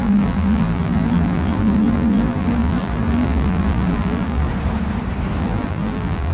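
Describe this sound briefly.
Outdoor insect chorus: a steady, high, unbroken buzz from insects such as crickets, with a low rumble underneath.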